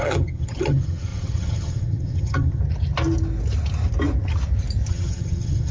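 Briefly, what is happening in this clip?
Wood and kindling scraping and rubbing against the metal of a small stainless-steel camp wood stove as its firebox is loaded, with scattered light clicks and knocks over a low steady rumble.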